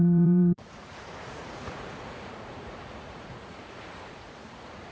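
A loud, low, steady horn blast cuts off suddenly less than a second in. After it comes the even wash of ocean surf breaking on a beach, with some wind.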